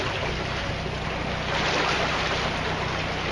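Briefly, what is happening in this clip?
Narrowboat diesel engine running slowly and steadily, its note stepping up and down a few times as the throttle is worked.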